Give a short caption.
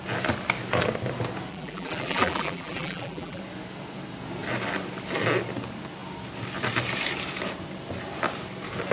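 Silicone balloon whisk being worked by hand through thick sponge-cake batter in a bowl: irregular wet swishing and scraping strokes, mixing the flour in until no lumps remain.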